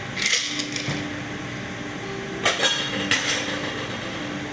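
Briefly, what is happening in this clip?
Bar tools and glassware handled on a bar counter: a mixing glass and strainer set down, with a few sharp knocks and clinks spread through, over a steady room hum.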